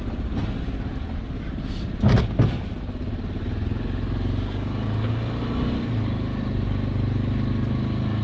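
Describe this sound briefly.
Side-by-side utility vehicle's engine running as it is driven.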